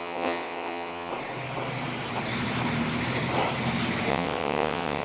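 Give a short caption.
Electric tram running on street track: a steady rolling rumble.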